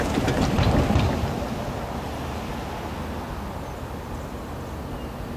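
A quick run of sharp clanks and knocks in the first second and a half, the two loudest close together about a second in, over a steady low rumble.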